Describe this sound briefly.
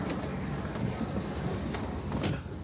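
Car cabin sound with traffic passing outside.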